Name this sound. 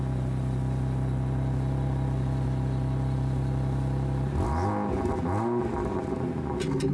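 car exhaust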